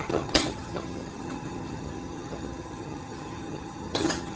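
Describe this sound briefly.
Steady electric hum of an industrial sewing machine's motor left running while the needle is not stitching.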